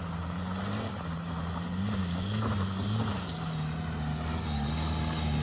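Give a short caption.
Lifted VW Golf Mk4 estate's engine revving up and down as it drives through the mud.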